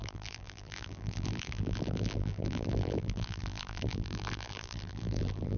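Paper wrapper crinkling and crackling as fingers peel it off a small metal part, over wind rumbling on the microphone.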